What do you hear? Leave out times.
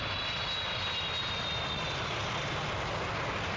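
Jet airliner engines.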